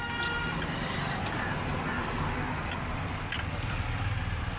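Steady background traffic noise with a short horn toot near the start and a single sharp click about three and a half seconds in.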